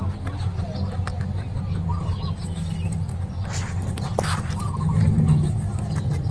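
A rabbit nibbling fresh leafy greens: faint quick crunching clicks as it chews, with birds chirping faintly in the background over a low steady hum.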